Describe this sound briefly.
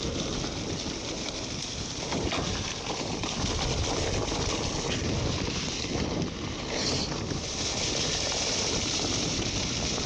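Mountain bike rolling fast along a dirt forest trail: a steady rush of wind on the camera's microphone mixed with tyre noise on the ground, broken by a few louder knocks as the bike jolts over bumps.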